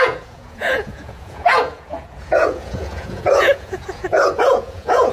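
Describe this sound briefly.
Dogue de Bordeaux dogs barking again and again in short separate barks.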